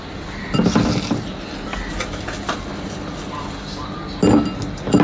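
Kitchenware clinking against a large glass bowl: a few soft knocks about a second in, then louder, sharper clinks near the end.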